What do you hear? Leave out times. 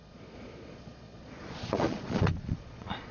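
A 60-degree wedge swung in a three-quarter knockdown pitch shot, striking the golf ball off the turf.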